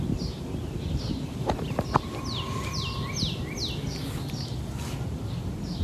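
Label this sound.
bird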